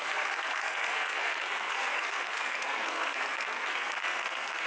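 Applause: many hands clapping in a dense, even patter that holds steady throughout.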